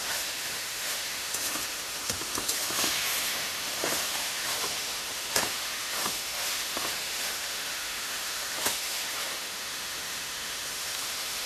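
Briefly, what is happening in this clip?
Ilocos longganisa pork sausages sizzling steadily as they fry in their rendered fat in a steel wok.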